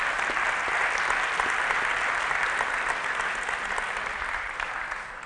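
Audience applauding steadily. The applause eases slightly, then cuts off suddenly near the end.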